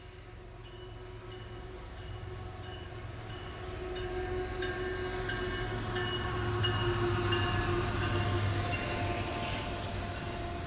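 Double-stack intermodal freight train rolling past, its steel wheels rumbling on the rails and growing louder to a peak past the middle, then easing slightly. Thin, high squealing tones from the wheels come and go over the rumble.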